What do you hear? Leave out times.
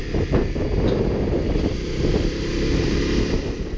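Motorcycle engine running under way, its pitch rising and falling with the throttle, with wind rushing over the microphone.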